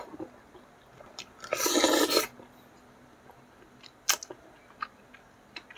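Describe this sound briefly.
Close-miked chewing and wet mouth clicks of a person eating catfish in spicy sauce with rice by hand.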